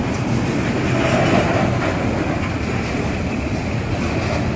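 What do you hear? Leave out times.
Covered hopper cars of a long freight train rolling past below: a steady rumble of steel wheels on the rails.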